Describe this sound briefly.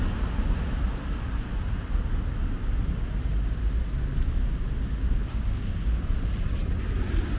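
Traffic on wet city streets: a steady hiss of tyres on the wet road.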